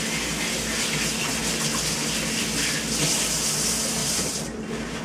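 Kitchen tap running as hands are rinsed under it, a steady hiss of water that shuts off about four and a half seconds in.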